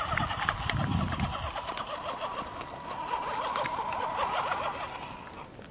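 Axial SCX10 RC rock crawler's electric motor and gear train whining steadily as it crawls over rock, with a few sharp clicks early on. The whine fades out just before the end.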